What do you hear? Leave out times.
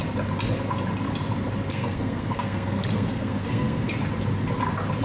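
Hydrogen inhalation machine running and making hydrogen: faint, irregular bubbling and dripping ticks from its water tank over a low, steady hum.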